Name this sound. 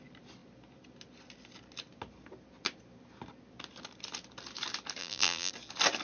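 foil wrapper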